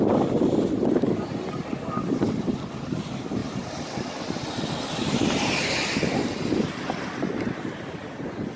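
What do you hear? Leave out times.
Wind buffeting the microphone.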